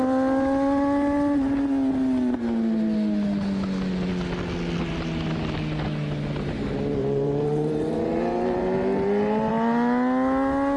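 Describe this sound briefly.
2014 Kawasaki ZX-10R's inline-four engine at track pace, heard from an onboard camera.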